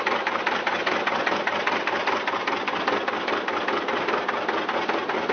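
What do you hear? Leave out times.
Farm tractor engine idling steadily close by, a rapid even pulsing.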